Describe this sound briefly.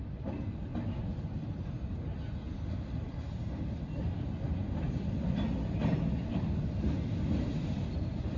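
Freight train (a diesel locomotive with a cut of freight cars) approaching on the line. Its low rumble grows steadily louder, with scattered sharp clicks of wheels over the rail joints.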